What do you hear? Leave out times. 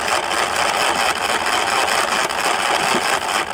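Small toy DC motor whirring steadily while its wires are held against a battery.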